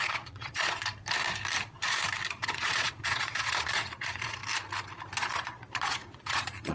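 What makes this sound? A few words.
hand tools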